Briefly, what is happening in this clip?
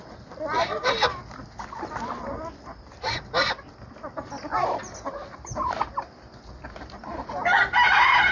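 A flock of chickens clucking and calling while they feed on scattered grain, in short scattered calls.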